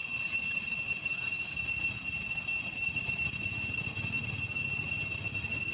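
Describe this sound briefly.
Cicadas droning in the forest canopy: one loud, steady high-pitched whine that never changes, over a low background rumble.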